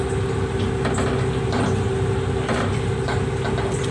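A wooden spoon knocking lightly a few times against a steel pot while stirring sabudana cooking in milk, over a steady low hum.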